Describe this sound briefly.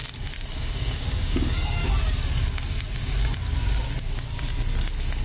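Food frying in hot oil in a pan.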